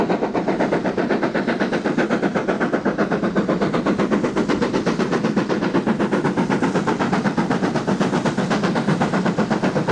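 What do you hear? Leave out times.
Steam locomotive 70000 Britannia, a BR Standard Class 7 Pacific, working hard up a steep bank, its exhaust beats coming fast and loud.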